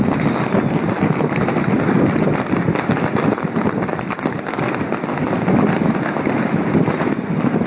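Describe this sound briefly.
Dense, unbroken barrage of fireworks and firecrackers going off all over a city. Countless bangs and pops run together into a continuous crackle with no pause.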